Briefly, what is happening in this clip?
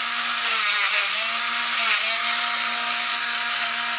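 Handheld micromotor rotary tool (manicure-style drill) running with a steady high whine while a small abrasive bit sands the edges of a cut fork, a rasp of abrasive on metal.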